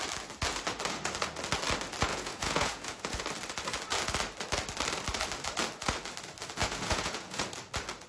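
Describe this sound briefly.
Diwali firecrackers going off.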